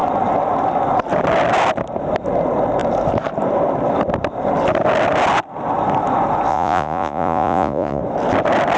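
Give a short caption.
Fisher & Paykel Nautilus dishwasher mid-wash, heard from inside the tub: a dense rush of water jets spraying across the racks and pelting the camera, over the running wash pump.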